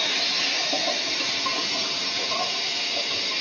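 Bidet's water spray running with a steady hiss.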